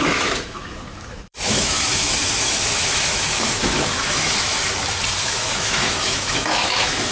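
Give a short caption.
Water running and splashing into a kitchen sink basin as leafy greens are rinsed: a short rush of water.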